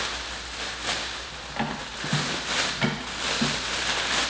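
Clear plastic bag crinkling and rustling as it is pulled off and bunched up by hand, coming in uneven surges.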